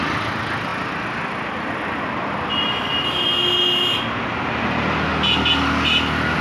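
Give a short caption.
Road traffic heard from a moving vehicle: the steady engine and tyre noise of cars and motorcycles close by.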